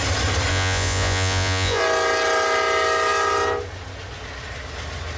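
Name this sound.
train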